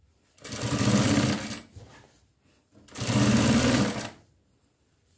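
Sewing machine stitching through gathered cotton fabric in two short runs of about a second and a half each, with a pause of about a second between them; each run starts and stops sharply.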